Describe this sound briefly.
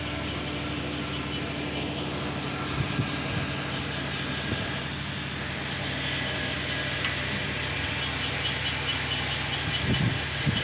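Steady low drone of running heavy machinery, a hum of several steady tones under a constant hiss.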